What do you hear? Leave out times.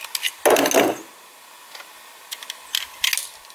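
Semi-automatic pistol being handled, with scattered clicks and a brief rattle.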